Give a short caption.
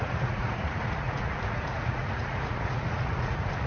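Audience applauding steadily: a dense, even clapping that fills a theatre hall.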